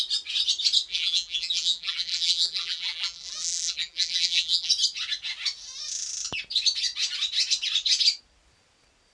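Barn swallow singing: a fast, continuous twittering and chirping warble that stops abruptly about eight seconds in.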